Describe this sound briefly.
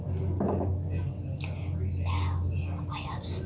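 Fingertips scratching, tapping and rustling the plastic petals and bumpy textured holder of an artificial flower close to the microphone.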